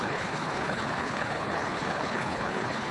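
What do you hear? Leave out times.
Hobbyking Breeze electric model plane in flight, heard from its onboard camera: a steady rush of wind over the microphone together with the electric motor and propeller running.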